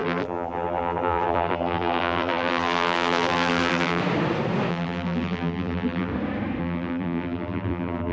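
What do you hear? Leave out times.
Jet engines of a formation of F-16 Fighting Falcons flying past, loud and continuous.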